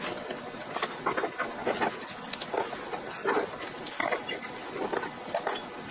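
Light, irregular clicks and taps of small metal parts being handled while a milling fixture is assembled on a wooden bench, with a hex driver turning small screws in the second half.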